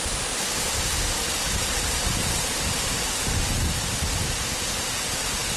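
Steady rushing of a waterfall, with wind buffeting the microphone in low, uneven gusts.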